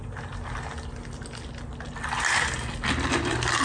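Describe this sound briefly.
Shaken cocktail poured from a stainless steel cocktail shaker through its strainer into a martini glass: the liquid trickles and drips, with ice crackling in the metal shaker.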